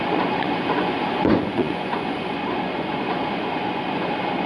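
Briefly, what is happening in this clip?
Inclined belt conveyor with a top bend running steadily, its motor, rubber belt and rollers making a continuous mechanical noise.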